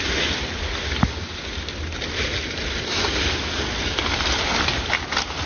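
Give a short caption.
Rain and splashing water: a steady hiss with many small taps throughout.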